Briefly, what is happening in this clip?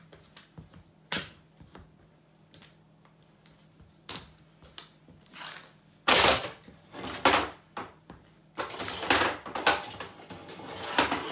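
Cofra rubber work boots stomping on a hard plastic toy on a tile floor: sharp plastic cracks, snaps and clicks.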